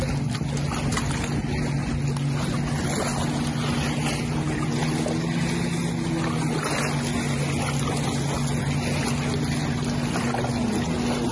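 A motorboat engine running steadily at a constant pitch, heard with a steady rush of wind and water. A brief pitch glide comes near the end.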